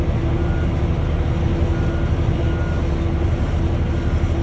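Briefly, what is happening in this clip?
Heavy excavator diesel engine running steadily with a deep rumble, overlaid by a travel alarm beeping at an even pace.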